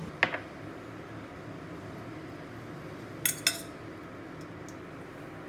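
Metal spoon clinking against a stainless-steel electric hot pot: one sharp clink about half a second in, then two quick clinks a moment apart near the middle.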